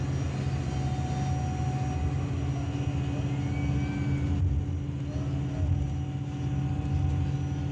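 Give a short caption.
A bus's engine and road noise heard from inside the cabin while it drives: a steady low drone with a constant hum.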